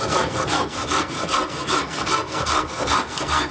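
A hand-filed 360 mm Silky Sugoi pull saw cutting through a log in quick, even strokes, about two to three a second. The freshly sharpened teeth dig in very aggressively, which the owner takes as a sign of uneven teeth from a rough sharpening job.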